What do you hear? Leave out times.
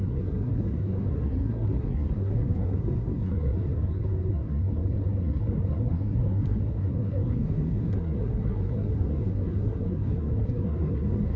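Steady cabin noise inside an Airbus A321 airliner in flight: a loud, even, deep drone from the engines and airflow, with a faint high steady whine.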